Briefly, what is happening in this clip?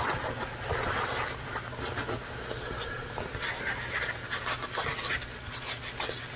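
Leather being hand-stitched: faint, irregular scratching and rustling as the thread is drawn through the leather and the piece is handled, with scattered small clicks.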